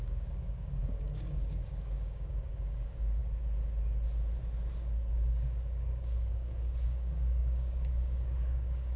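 Steady low rumble that grows louder about three seconds in, with a faint steady hum and a few light clicks.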